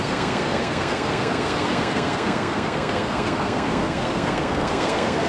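River water rushing steadily, an even, unbroken rush of water.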